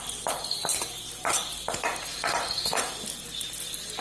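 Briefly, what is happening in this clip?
A spoon tapping and scraping against a small frying pan, about a dozen sharp, irregular clinks, as fried cashews and raisins are knocked out into the payasam.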